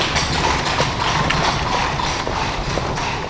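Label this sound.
horse hooves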